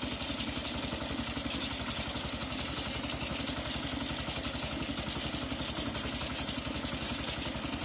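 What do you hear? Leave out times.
A Kentavr MB 1010DE-6 walk-behind tractor's single-cylinder diesel engine runs steadily as the machine drives along a frozen, snow-covered track.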